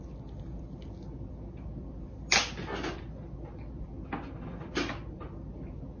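A spoon tapping and scraping as pizzelle batter is dropped onto an open pizzelle iron: a few separate light clicks, the sharpest about two and a half seconds in, over a faint steady hum.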